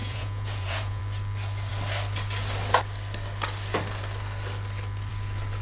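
Steady low hum of room tone, with a few light knocks and small handling sounds, the clearest about halfway through and a second later.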